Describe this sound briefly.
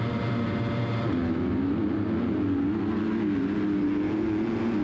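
KTM 250 SX-F four-stroke single-cylinder motocross bike engine at race speed.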